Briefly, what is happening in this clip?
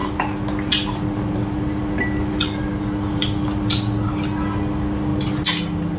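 Chopsticks and a spoon clinking against a stainless-steel rice bowl and dishes while eating: about ten sharp, irregular clicks.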